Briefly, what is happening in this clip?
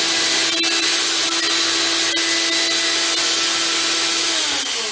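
Small countertop blender running at a steady speed with a loud, even motor whine.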